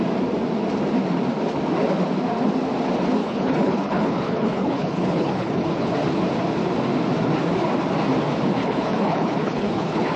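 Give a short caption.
Metre-gauge GoldenPass Line (Montreux–Oberland Bernois) train running along the track: a steady, even running noise of wheels on rails with no change in pace.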